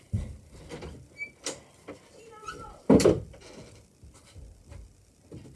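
A loud knock, two hits in quick succession, about two and a half seconds in, amid fainter scattered thumps and bumps.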